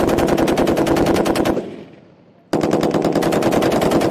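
M240 belt-fed 7.62 mm machine gun firing two loud bursts of rapid, evenly spaced shots, each lasting about two seconds, with a pause of about a second between them.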